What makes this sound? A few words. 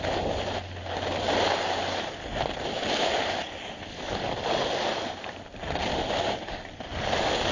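skis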